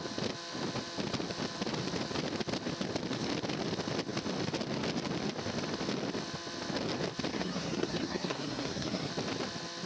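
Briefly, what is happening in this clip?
A tractor engine running steadily, with wind buffeting the microphone.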